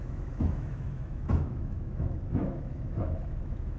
Sahurs, France - La Bouille - Sahurs ferry
We are crossing the Seine river, using the Ferry from Sahurs and going to La Bouille.
19 September 2016